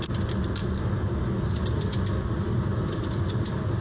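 Kitchen knife cutting celery over a plastic tub: three quick runs of short crisp clicks, about a second apart, over a steady low hum.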